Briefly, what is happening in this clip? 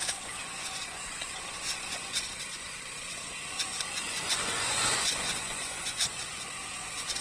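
Dual-sport motorcycle engine running at low speed along a rough dirt track, with frequent sharp knocks and rattles as the bike goes over bumps.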